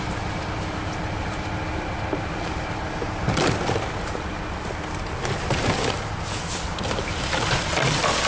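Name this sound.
car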